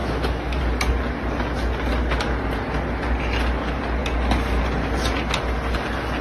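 Electric model train running along its track: irregular light clicks and rattles of the wheels over the rail joints, over a steady low hum.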